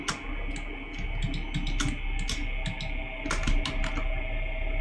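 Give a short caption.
Computer keyboard keys and mouse buttons clicking in quick, irregular runs throughout, over a steady low hum.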